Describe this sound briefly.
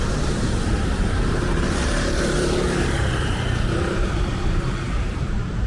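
Street traffic: a steady low rumble.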